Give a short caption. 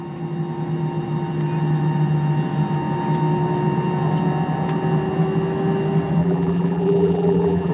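Airbus A321 engine noise heard inside the cabin while taxiing.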